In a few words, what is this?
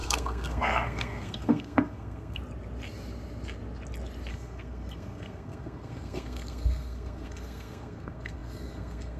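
ice in glass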